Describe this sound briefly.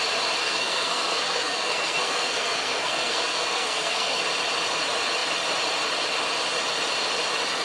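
Steady cockpit noise of a Cessna Citation XLS business jet on final approach and touchdown: rushing airflow and the hum of its twin turbofan engines, with a few steady whining tones.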